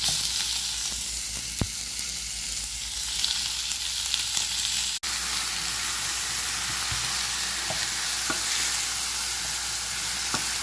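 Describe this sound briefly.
Chopped onion sizzling in oil in a pot, stirred with a silicone spatula that scrapes the pan.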